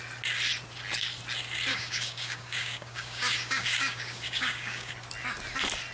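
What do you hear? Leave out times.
Domestic fowl calling again and again, many short calls in quick succession and overlapping, over a steady low hum.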